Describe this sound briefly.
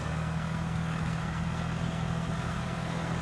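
John Deere 5310 tractor's diesel engine running as the loader tractor drives up and pushes its bucket into a manure pile.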